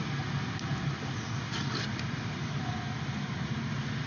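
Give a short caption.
Steady low rumble of an engine running, with a few faint clicks.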